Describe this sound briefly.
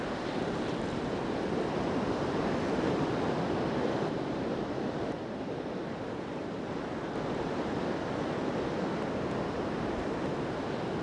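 Ocean surf: waves breaking and washing onto the shore in a steady, unbroken rush.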